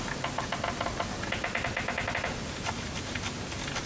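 Clicky keys on a Rii i4 mini wireless keyboard being pressed by thumb: a few light clicks, then a quicker run of them about one and a half seconds in, then a few faint ones.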